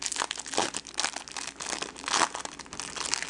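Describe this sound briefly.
Baseball card pack wrapper being torn open and crinkled by hand.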